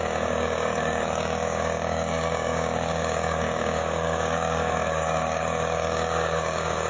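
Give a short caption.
Small two-stroke engine of a backpack power mist blower running steadily while it blows granular fertilizer out through its tube.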